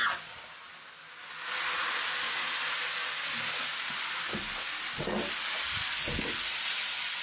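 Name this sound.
oil fire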